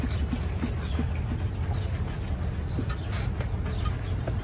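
Steady low hum of outdoor street background noise, with a few faint high chirps.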